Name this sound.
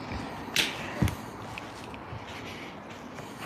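knock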